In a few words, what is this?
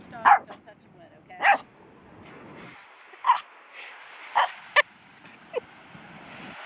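dog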